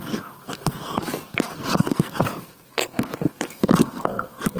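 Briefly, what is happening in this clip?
Golden retriever puppy mouthing and chewing on an iPhone right at its microphone: irregular sharp clicks and knocks of teeth and paws on the phone, with soft rubbing and rustling between.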